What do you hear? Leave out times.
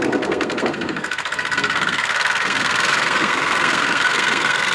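Single-cylinder diesel engine of a Kubota RT140 walking tractor running hard under load as its wheels spin in the mud, trying to pull a sack-laden rice trailer free. The engine runs steadily.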